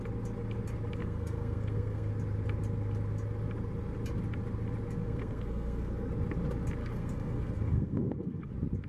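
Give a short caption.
Safari vehicle's engine running as it drives slowly over rough ground, a steady low hum with frequent small clicks and rattles.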